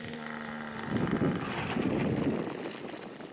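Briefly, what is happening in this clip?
Small 10 cc petrol engine of a radio-controlled model plane running at raised idle as it glides in to land, its steady hum slowly growing louder and rising a little in pitch as it approaches.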